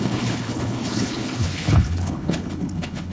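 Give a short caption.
Tap water running into a stainless-steel sink and colander as bean sprouts are rinsed, in several short cuts.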